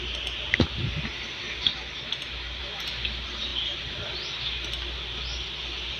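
A handful of faint, scattered clicks over a steady low hiss: clicks from working an on-screen drawing tool.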